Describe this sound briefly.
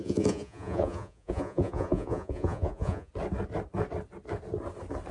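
Fingers scratching a shaggy rug.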